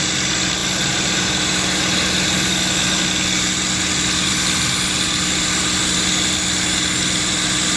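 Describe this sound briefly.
P-51D Mustang's Merlin V-12 engine running steadily in flight, heard from inside the cockpit together with propeller and airflow noise. The drone holds an even pitch and level, with no change in power.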